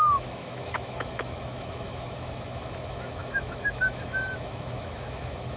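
Outdoor background with a steady low hum throughout. A few low thumps come right at the start, along with short high chirps. About half a second in there are three sharp clicks, and another brief run of chirps follows around three and a half seconds in.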